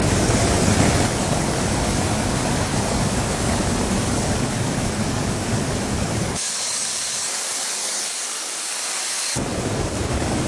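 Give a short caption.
Loud, steady rushing noise of military transport aircraft cabins and wind during parachute jumps, changing abruptly at each cut between shots.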